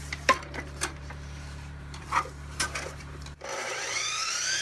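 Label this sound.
miter saw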